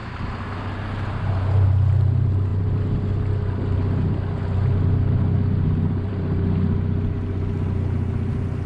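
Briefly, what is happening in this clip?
Storm F18 four-stroke outboard motor running steadily, pushing an inflatable boat along, during its running-in period.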